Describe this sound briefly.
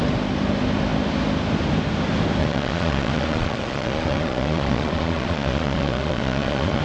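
A motor running steadily with a constant hum, under an even rushing noise.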